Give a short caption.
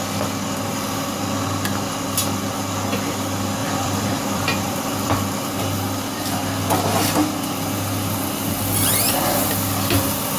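A steady low mechanical hum from the kitchen.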